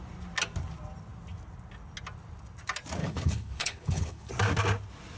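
Metal tool clinks and clatter as a wrench and engine parts are handled, a couple of sharp clicks near the start and a burst of irregular clanks about two and a half seconds in, over a steady low background rumble.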